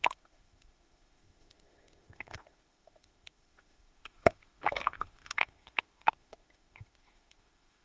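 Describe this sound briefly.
Underwater sound picked up by a GoPro in its waterproof housing: irregular clicks and knocks with muffled water sloshing, busier in a few short clusters.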